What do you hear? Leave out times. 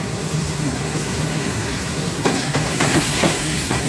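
Tomato sauce sizzling in a hot pan of sautéed chicken and curry powder over a steady kitchen hum.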